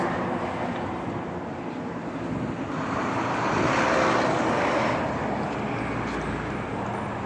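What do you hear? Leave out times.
Street traffic passing close by: several vehicles swell up and fade away one after another.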